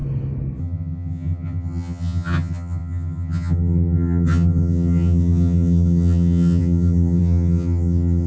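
A steady low mechanical hum with an even pitch, growing louder about three and a half seconds in, with a few light clicks before and as it swells.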